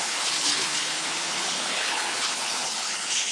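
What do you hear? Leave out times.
Road traffic at an intersection: cars driving past, their engines rising and falling in pitch as they accelerate away, with tyre noise on the asphalt.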